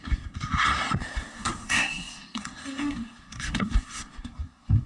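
Kitchen utensils and pots clattering: a run of knocks and clinks, one of them ringing briefly about two seconds in.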